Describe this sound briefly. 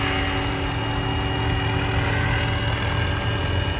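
Electric RC scale helicopter, a Roban 800 UH-1D Huey on a 12S Egodrift motor, in flight: a steady whine of several held tones from the motor and rotors, with a low rumble underneath.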